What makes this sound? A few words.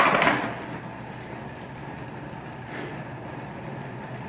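plastic container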